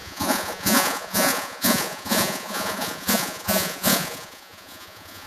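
A pneumatic air tool in a car workshop, fired in about nine short hissing bursts, roughly two a second, stopping about a second and a half before the end.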